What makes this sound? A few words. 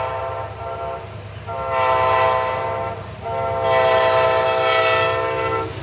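train horn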